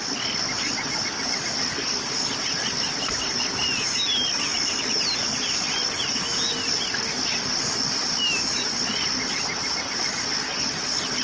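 Forest ambience: a steady high-pitched insect chorus with scattered short bird chirps and calls. A single sharp click about three seconds in.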